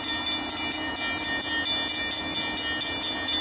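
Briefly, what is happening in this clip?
Railroad grade-crossing warning bell ringing in rapid, even strokes while the crossing is activated, the signal that a train is approaching.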